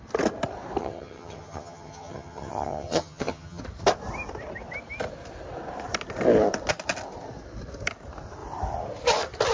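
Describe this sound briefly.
Skateboard wheels rolling and carving around a concrete pool bowl.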